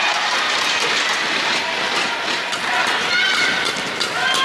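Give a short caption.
Badminton doubles rally: a quick series of sharp racket strikes on the shuttlecock.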